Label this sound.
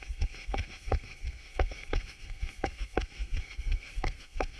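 footsteps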